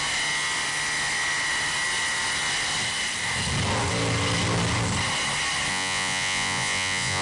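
Construction site noise, heavily distorted: a steady high machine whine runs throughout, and a deeper engine drone swells about three and a half seconds in and again near the end.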